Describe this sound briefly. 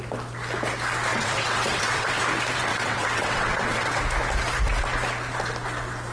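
An audience applauding.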